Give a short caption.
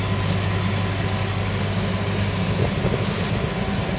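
Kubota M7171 tractor's 6.1-litre diesel engine running steadily under load as it pulls a Kverneland reversible plough through the soil.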